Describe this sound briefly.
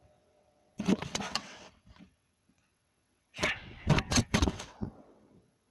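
Handheld camera being grabbed and knocked about: two bursts of rustling with several sharp knocks.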